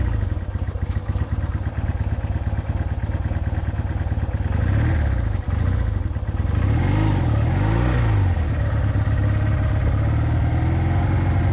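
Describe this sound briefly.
1996 Honda CD125T Benly's small parallel-twin four-stroke engine being ridden hard off-road, its note rising and falling over and over as the throttle opens and closes.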